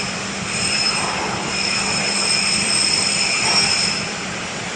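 Hydraulic power pack of a vertical baling press running: the electric motor and pump give a steady hum with a high whine over it that swells and fades, easing slightly near the end.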